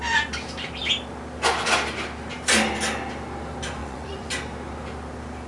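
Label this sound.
bird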